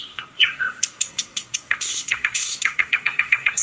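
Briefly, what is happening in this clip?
Thrush nightingale singing.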